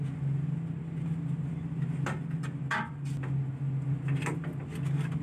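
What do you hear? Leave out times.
Steady low hum of a running central air-conditioner indoor unit's belt-driven blower, with scattered knocks and scrapes of its sheet-metal cover panel being handled and fitted over the blower belt.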